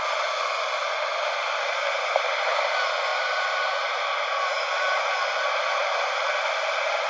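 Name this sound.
excavator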